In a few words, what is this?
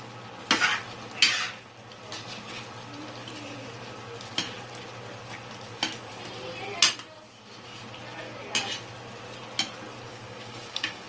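stirring pan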